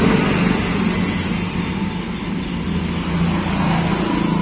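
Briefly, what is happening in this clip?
Road traffic: a steady low hum of vehicles, with a few passing by more loudly at intervals.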